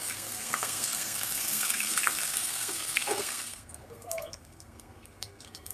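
Hilsa fish pieces frying in hot oil in a kadai: a loud, steady sizzle. About three and a half seconds in it drops to a quieter crackle of bubbling oil with scattered pops.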